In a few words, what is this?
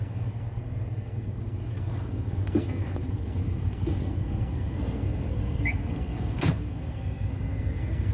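truck engine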